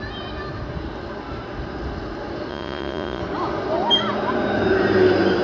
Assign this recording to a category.
Soundscapes > Urban